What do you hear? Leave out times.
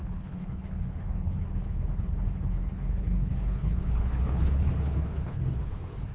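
Heavy truck's diesel engine and road noise while driving.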